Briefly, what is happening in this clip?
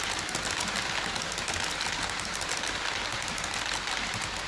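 HO scale model train running on KATO Unitrack.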